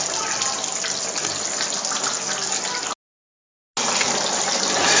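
Tomato-onion gravy with lauki koftas simmering in a steel kadhai on a gas stove: a steady bubbling hiss of the cooking gravy. It cuts out completely for under a second just past halfway.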